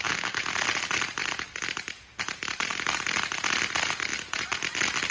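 Fireworks crackling: a dense run of rapid small pops. It pauses briefly a little under halfway, then starts again.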